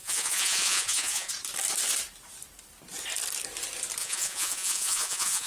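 Plastic parts bags crinkling as they are handled, first a silvery anti-static bag, then a clear bag of parts. Loud crinkling for about the first two seconds, a brief lull, then softer, steady crinkling.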